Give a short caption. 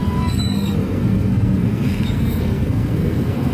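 Small motorcycle engine running steadily, a continuous low rumble.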